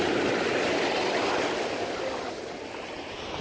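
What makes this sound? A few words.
sea waves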